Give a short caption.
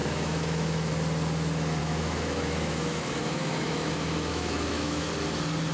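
Elgin Pelican street sweeper's engine running steadily.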